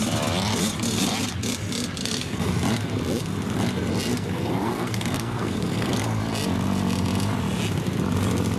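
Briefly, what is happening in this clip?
Several small two-stroke junior motocross bikes running together, their engines idling and revving up and down in overlapping pitches.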